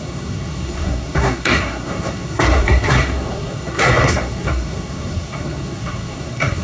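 A handful of faint, irregular clicks and light knocks from metal parts as a 3D printer's threaded lead screw is handled and lined up in the Z-axis frame.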